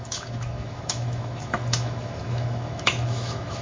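Close-miked chewing of a jalapeño pepper: wet mouth sounds with a few sharp crunches and clicks about a second apart, over a low steady hum.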